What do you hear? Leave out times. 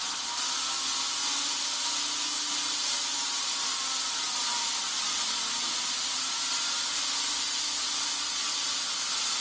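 A CNC milling machine cutting a pocket into a steel 1911 pistol slide with an end mill. A steady loud hiss comes from the nozzle blowing onto the cutter.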